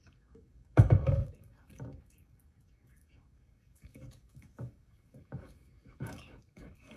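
A single loud thump about half a second in, then irregular clicks and soft wet squelches as sticky slime is stirred with a plastic stick in a glass mixing bowl.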